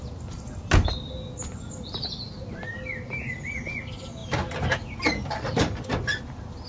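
A car door shuts about half a second in, the loudest sound, while small birds chirp and trill. Later come a few short clicks and knocks as an iron gate is handled.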